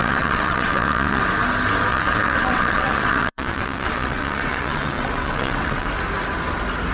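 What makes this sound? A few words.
street ambience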